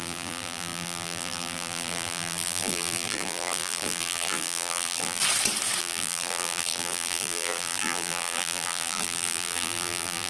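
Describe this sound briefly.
Sliced red onions sizzling in hot oil in a kadai.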